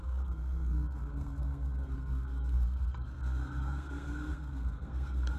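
Ford Mondeo race car's engine heard from inside the stripped cabin, running hard under changing throttle, with a heavy low rumble and an engine note that rises and falls.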